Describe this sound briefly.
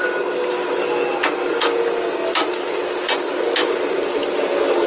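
Scattered sharp clicks and snaps of plastic connectors and clips as truck light wiring is worked loose from underneath, over a steady background hum.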